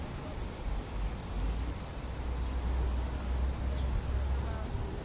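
Insects chirping in a fast, regular pulse over a low rumble.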